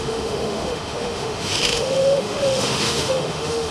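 A pigeon cooing faintly, in repeated phrases, with a brief rustle about two seconds in.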